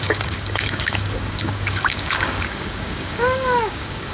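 Wet squelching and sloshing as hands squeeze and rub peeled mangoes in a bowl of their own juice, working the flesh off the seeds. About three and a half seconds in, one short call that rises and falls in pitch.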